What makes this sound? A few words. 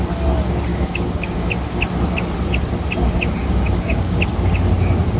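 bird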